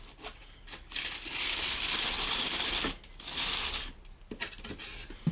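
Tissue paper rustling and crinkling as it is folded over a sneaker inside a cardboard shoebox, loudest in the middle. A short cardboard knock near the end as the box lid is handled.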